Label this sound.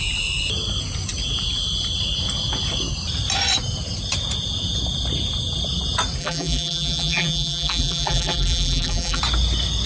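insects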